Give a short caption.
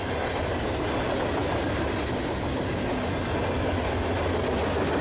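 Freight train of open-top hopper cars rolling past close by, with steady wheel-on-rail noise.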